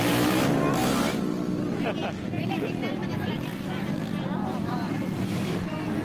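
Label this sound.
motorcycle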